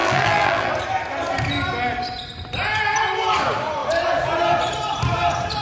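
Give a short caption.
A basketball bouncing on a wooden sports-hall floor during play, with players' voices and shouts carrying through the large hall.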